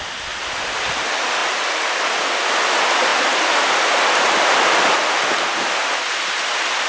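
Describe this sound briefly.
Creek water running over rocks.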